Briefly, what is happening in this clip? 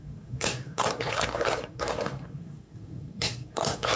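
Short pieces of Doms white dustless chalk clattering and crunching against each other as hands dig through and squeeze a basin full of them, in three longer crunchy spells. Between the spells come single sharp cracks of chalk sticks snapping.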